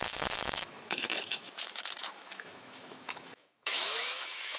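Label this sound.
welder and grinder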